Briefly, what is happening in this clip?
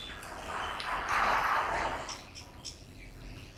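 Birds chirping in short, scattered high calls.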